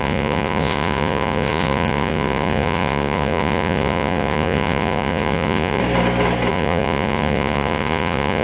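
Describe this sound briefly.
A motor running steadily with a constant-pitched mechanical hum.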